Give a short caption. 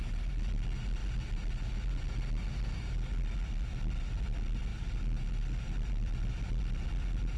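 Motorcycle riding and accelerating.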